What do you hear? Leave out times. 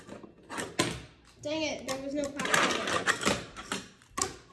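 Fingerboard's wheels rolling and its deck clacking and scraping on a wooden fingerboard ramp, in stop-start runs of rattling clicks. A child's voice is heard briefly now and then.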